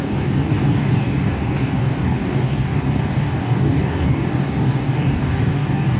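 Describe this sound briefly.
Steady low mechanical hum with a rush of air: the furnace's blower still running while the furnace cycles down.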